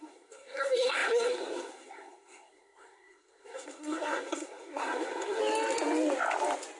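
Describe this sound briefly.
A broody native hen giving low clucks and growls in her nest basin while eggs are slipped under her, in several short bouts, over faint background voices.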